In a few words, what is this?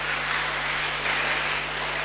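applause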